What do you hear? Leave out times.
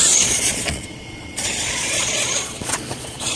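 RC rock crawler's electric motor and gears whining.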